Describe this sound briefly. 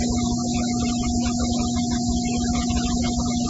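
Steady electrical hum: one constant low tone with a fainter higher one, over a background hiss.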